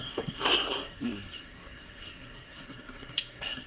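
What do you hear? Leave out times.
A mouthful of French Toast Crunch cereal being eaten face-first from the bowl.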